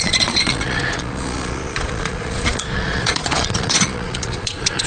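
Scattered sharp metallic clinks and clicks of hand tools being picked up and handled, bunched near the start and again around three to four seconds in.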